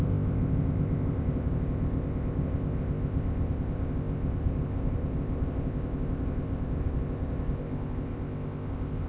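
Steady low hum of a 2015 Toyota Yaris running, heard inside its cabin. The hum drops away near the end.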